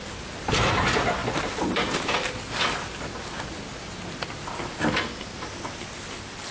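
A sharp click, then a cluster of knocks and rattles about half a second in, followed by a few scattered taps and one more knock.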